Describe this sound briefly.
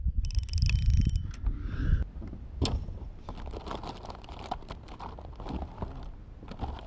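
Scattered small clicks, knocks and scrapes of fishing gear being handled aboard a kayak.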